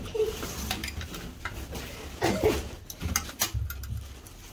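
Small metal parts of an electric iron's soleplate assembly clinking and tapping as they are handled and worked with pliers, in a string of sharp, irregular clicks.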